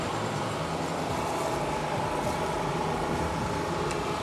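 An engine running steadily, a low continuous hum with no change in pitch, amid street noise.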